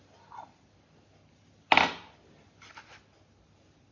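An egg knocked against the rim of a glass mixing bowl to crack it: one sharp clink about two seconds in, then a few faint taps near the end.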